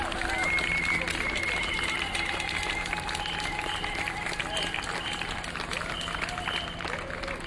kottbusser damm, schönleinstr. - berlin marathon
28.09.2008 9:15
berlin marathon, km 16, kottbusser damm